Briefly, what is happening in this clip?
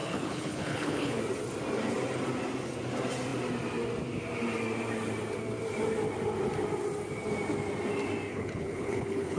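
Yellow Seibu Railway electric commuter train passing close by: wheels rumbling over the rails with a few sharp clacks at rail joints, and a high squeal and a lower whine that slowly drift down in pitch.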